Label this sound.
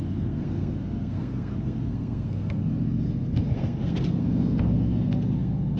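wind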